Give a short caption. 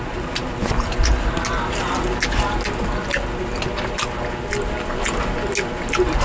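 A person eating cooked crab by hand, close to the microphone: scattered sharp clicks and smacks from shell being picked apart and from the mouth sucking and chewing the meat.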